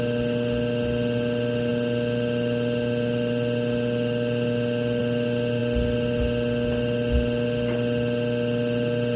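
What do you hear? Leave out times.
Electric potter's wheel motor running at steady speed with a constant, even hum.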